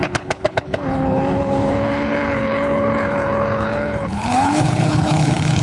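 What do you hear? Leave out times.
Off-road SUV engines revving hard at full throttle as they charge up a sand dune, pushed to the rev limiter. Several engines overlap.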